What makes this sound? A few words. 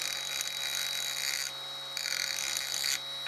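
tool post grinder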